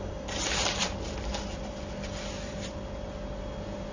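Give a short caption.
Ground chicken, tofu and green onions being mixed in a glass bowl.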